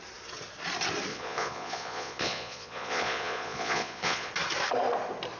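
Wooden kit panels and timber pieces being handled on a workbench: a scatter of light knocks and rubs, some sharper than others.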